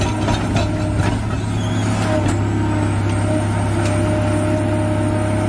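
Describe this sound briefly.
Caterpillar hydraulic excavator's diesel engine running steadily under load as its ripper tooth tears through layered rock.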